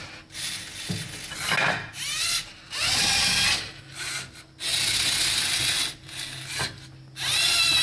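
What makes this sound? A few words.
toy robot motor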